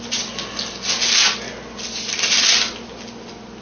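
Pages of a Bible being turned, two rustling page flips about a second and a half apart.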